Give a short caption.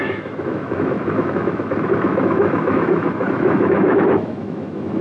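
Piston engine and propeller of an early biplane running with a loud, rough drone.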